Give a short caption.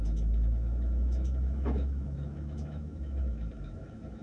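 A domestic cat watching out of a window gives several short chirps.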